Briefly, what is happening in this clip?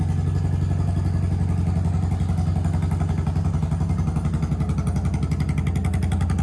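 Yamaha SR400's air-cooled single-cylinder four-stroke running steadily at idle, breathing through a Keihin CR carburettor with a K&N pod filter and exhausting through an aftermarket silencer.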